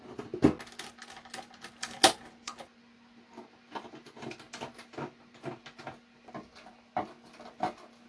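Irregular clicks and knocks of a CD player's top cover being handled, slid into place and pressed down onto the chassis, with two sharper knocks about a half and two seconds in.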